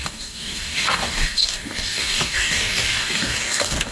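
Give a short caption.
Paper and packaging rustling and crinkling as items in a wicker basket are rummaged through and a kraft paper envelope is handled.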